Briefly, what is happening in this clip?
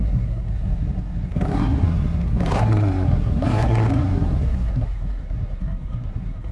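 Harley-Davidson Softail Deluxe's V-twin running loud through fishtail exhaust pipes, revved in several throttle blips.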